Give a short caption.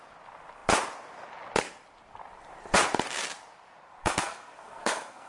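Fireworks display.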